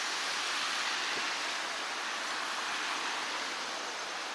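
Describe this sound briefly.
Sea waves washing against a rocky shore.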